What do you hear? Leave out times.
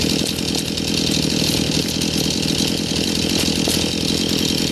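Chainsaw running steadily at an even pitch.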